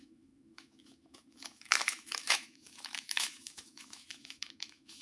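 Small plastic blind-bag toy packet crinkling and tearing as it is pulled open by hand, in irregular crackling bursts, loudest about one and a half seconds in.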